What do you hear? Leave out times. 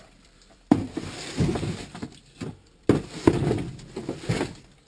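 Trash being rummaged through in a dumpster: plastic bags rustle and cardboard boxes scrape as they are shifted with a reach pole, in uneven stretches broken by a few sharp knocks.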